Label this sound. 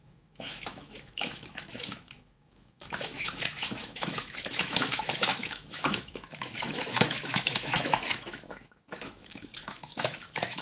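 water splashing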